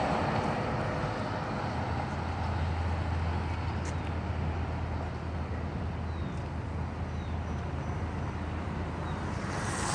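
Night street traffic: a steady low engine hum, then a motorcycle passing close, rising and fading over about two seconds near the end.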